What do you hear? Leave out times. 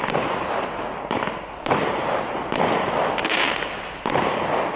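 Consumer firework cake firing a long series of aerial shots, about twenty in all.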